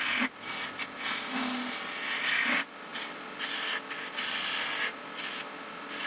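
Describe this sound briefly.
Turning gouge cutting a spinning wood spindle on a lathe.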